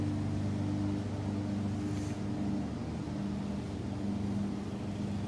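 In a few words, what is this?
machine hum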